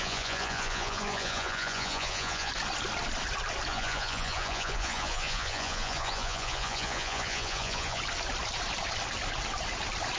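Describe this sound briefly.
Steady, even hiss like running or trickling water.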